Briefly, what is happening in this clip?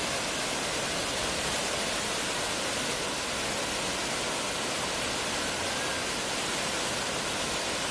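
Water pouring over a low concrete dam spillway and gushing through a side channel into churning whitewater: a steady, even rushing noise that holds at the same level throughout.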